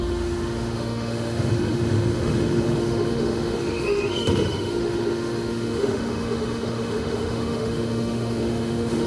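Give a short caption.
Electric motors driving a scrap metal baler's hydraulic pumps, running with a steady hum and a constant whine.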